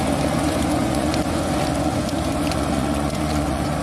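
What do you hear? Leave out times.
Kubota PRO 588I-G combine harvester running steadily under load as it cuts and threshes standing wheat: a constant engine drone mixed with the noise of the header and threshing machinery.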